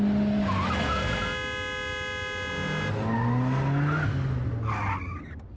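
Car driving in traffic with a tire squeal and a long blast of a car horn. A sudden thump near the end marks the car jolting to a halt.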